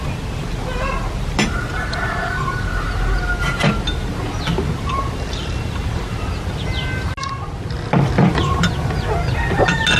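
Chickens clucking in short scattered calls, with a few sharp knocks, two of them close together late on.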